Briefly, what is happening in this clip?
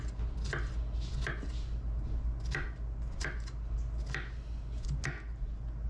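Kitchen knife chopping cucumber on a wooden cutting board.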